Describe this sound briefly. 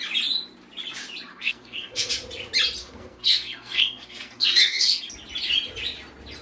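A room full of pet birds (budgies, cockatiels and other small parrots) chirping and squawking all at once in dense, overlapping calls, with some wing flapping. A steady low hum runs underneath.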